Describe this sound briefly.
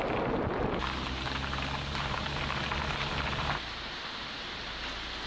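Wind buffeting the microphone of a camera held out of a moving car's window, loud and rushing, with the car's engine and tyres underneath.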